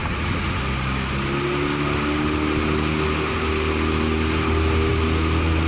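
A small motorboat's engine running under way behind rowing eights, its pitch stepping up a little about a second in, with a steady rush of wind and water.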